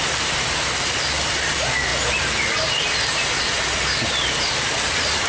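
Steady rushing hiss of running water, with faint short high bird chirps now and then.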